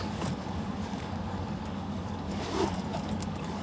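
A few soft clinks of a leather handbag's metal hardware and rustling as the bag is handled and held open, over a steady low hum.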